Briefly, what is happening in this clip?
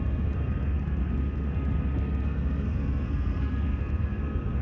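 Airbus A321 jet engines at takeoff thrust, heard from inside the cabin during the takeoff roll and climb-out: a loud, steady din of deep rumble with a steady whine on top.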